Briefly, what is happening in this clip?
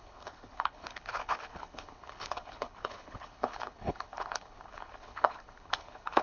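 Packaging crinkling and rustling as a parcel is unpacked by hand: a run of irregular short crackles and taps.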